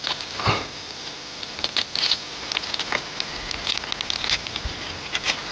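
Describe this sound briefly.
Dry leaf litter and soil crackling and snapping in irregular little clicks as hands dig through it and pull shoots from the ground.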